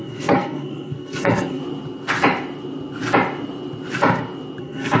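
Kitchen knife slicing a zucchini into rounds on a wooden cutting board: six sharp knocks of the blade on the board, about one a second.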